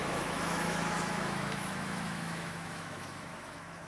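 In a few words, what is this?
vehicle engine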